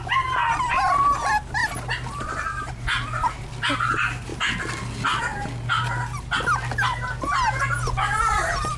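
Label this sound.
puppy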